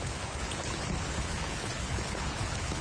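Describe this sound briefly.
Steady rain falling on grass, palms and trees: an even hiss with scattered sharp ticks of drops striking close by.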